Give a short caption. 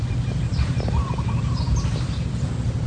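Birds calling in the background: short chirps repeated throughout.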